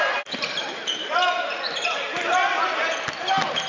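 Live basketball game sound: a ball bouncing on a hardwood court amid the crowd noise of an indoor arena, with a momentary dropout just under half a second in.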